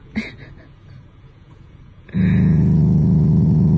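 Black Shiba Inu growling, a steady, rough, low rumble that starts about two seconds in. It is the dog's playful, affectionate growl at its owner's touch, not anger.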